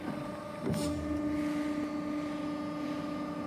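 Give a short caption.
Hydraulic pump unit of a CNC variable-rake guillotine shear running with a steady hum.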